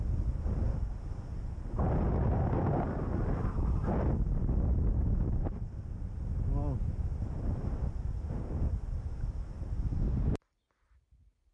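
Wind buffeting the camera microphone of a paraglider in flight: a loud, gusty rumble that cuts off suddenly near the end.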